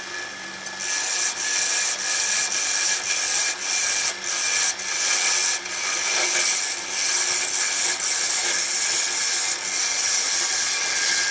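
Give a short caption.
Bowl gouge cutting the inside of a large jacaranda bowl spinning on the lathe: a steady hissing scrape of wood being cut, over a faint whine from the lathe, with a few short breaks.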